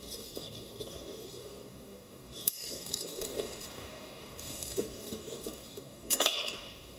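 Green glass bottle being turned against a glowing hot wire on a hot-wire bottle cutter, the glass scraping and clinking as it rolls. A sharp snap about two and a half seconds in, and near the end a louder crack and clink as the bottle splits cleanly along the heated line.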